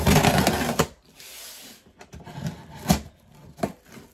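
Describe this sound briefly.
Scissors slitting the packing tape on a cardboard box.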